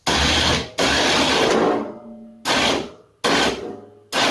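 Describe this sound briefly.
Electric ATV winch running in bursts, winding in its rope to lift a snowplow blade off the floor.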